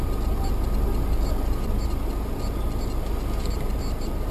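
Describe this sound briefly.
Steady road and engine rumble inside a moving car, picked up by a dashcam microphone while cruising on a highway.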